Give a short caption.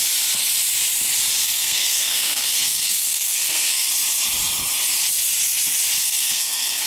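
Steady loud hiss of steam venting from The Bug, a 15-inch-gauge miniature steam locomotive.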